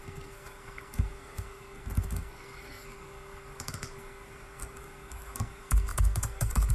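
Computer keyboard typing: a quick run of keystrokes near the end, with a few scattered clicks before it, over a faint steady hum.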